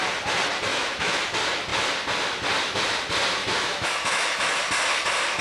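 Steam locomotive exhaust chuffing in an even rhythm of about three beats a second.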